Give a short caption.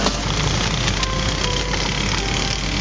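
Rice frying in a wok, sizzling, with a metal ladle scraping and knocking against the wok many times as it is stirred and tossed.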